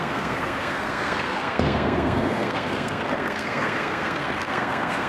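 Ice hockey rink during play: a steady noisy wash of skates on ice and arena hum, with a louder low swell about one and a half seconds in and a few sharp clicks of sticks and puck around two and a half seconds in.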